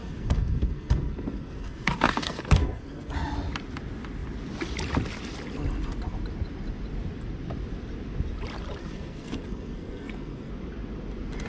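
Handling sounds in a kayak: scattered knocks, clicks and rubbing of gear against the hull over a steady low rumble.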